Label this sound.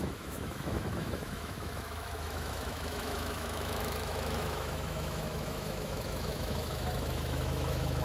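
truck engine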